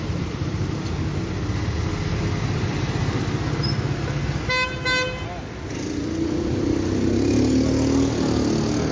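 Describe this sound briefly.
City street traffic: cars running and passing.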